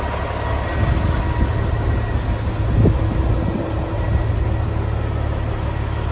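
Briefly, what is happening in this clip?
Caterpillar 16G motor grader's six-cylinder diesel engine idling steadily.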